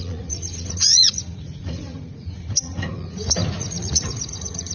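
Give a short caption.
Sunbird (sogon) singing.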